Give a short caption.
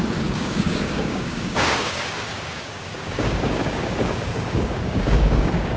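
Thunderstorm.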